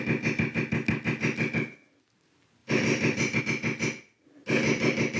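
Steel leather beveler tapped rapidly with a maul, about eight light strikes a second, each with a short pitched ring. The taps come in three runs with brief pauses as the tool is moved along the carved line, doing traditional beveling.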